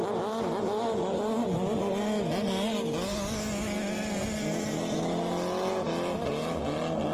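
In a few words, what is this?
boat engine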